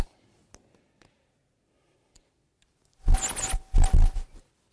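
Clip-on lapel microphone being handled and threaded through shirt and jacket: loud rubbing and rustling of cloth over the mic, in two bursts, a short one at the start and a longer one about three seconds in.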